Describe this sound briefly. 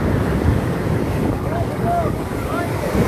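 Rough sea surf breaking and rushing up the beach, with wind buffeting the phone's microphone.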